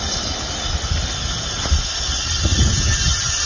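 Propane hissing steadily through a brass refill adapter hose from a 20 lb tank into a 1 lb propane bottle: the sound of the bottle filling.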